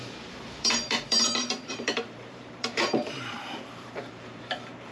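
Steel tyre levers clinking and scraping against a motorcycle wheel rim as a new tyre's bead is levered over the rim edge: a quick cluster of ringing metal clinks about a second in and two more around three seconds in, with lighter taps between.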